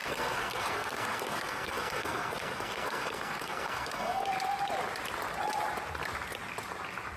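Concert audience applauding, many hands clapping at once, the applause thinning out near the end, with a couple of short whistles from the crowd.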